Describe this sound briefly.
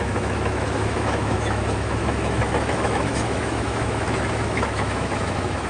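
Bulldozer at work: a steady, deep diesel engine note under an irregular clatter of steel tracks and loose stone.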